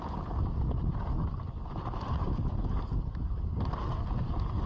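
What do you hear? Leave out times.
Mountain bike riding fast down a dirt jump trail: wind rushing over the microphone, with a steady rumble from the tyres on the dirt.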